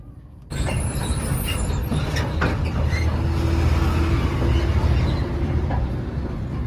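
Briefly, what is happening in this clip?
A heavy vehicle's engine rumbling loudly, with metallic clatter and clicks.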